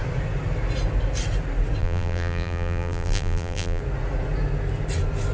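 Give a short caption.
Kitchen knife slicing through a tomato and clicking on a wooden chopping board: several short sharp knocks.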